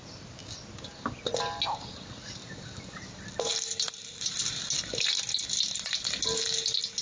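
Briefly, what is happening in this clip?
Hot oil sizzling and crackling in a wok as chopped aromatics and green chilies fry, with light ticks from stirring.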